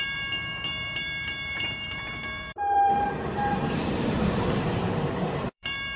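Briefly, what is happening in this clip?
A railway level-crossing warning bell rings in rapid repeating strokes.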